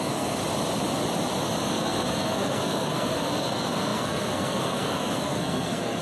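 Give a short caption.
Ocean surf breaking offshore and washing up a flat sandy beach: a steady rushing noise.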